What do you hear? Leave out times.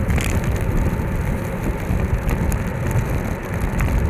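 Wind rushing over the microphone and the hiss of road-bike tyres on asphalt while riding in a bunch of racing cyclists. Scattered sharp clicks and knocks from the bikes.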